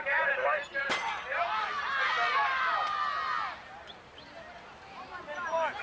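Spectators shouting and cheering, many voices overlapping, loudest from about one to three and a half seconds in, then falling away to a quieter murmur. A single sharp click comes about half a second in.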